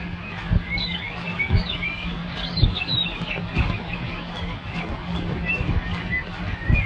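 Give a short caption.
Small birds chirping and twittering over a steady low hum.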